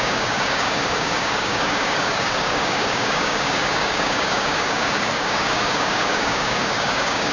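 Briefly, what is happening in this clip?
Steady rain sound, an even, unbroken hiss of falling rain with no separate drops or thunder standing out.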